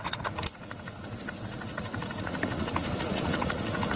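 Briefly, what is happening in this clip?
Scattered sharp clicks and ticks as a thread die is worked by hand onto a copper tube held in a metal lathe chuck.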